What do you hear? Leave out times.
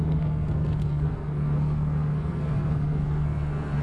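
A vehicle's engine running steadily under load at road speed, heard from inside the cab with road noise.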